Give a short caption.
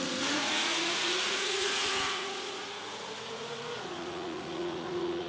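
Street cars' engines at high revs, accelerating hard down a drag strip.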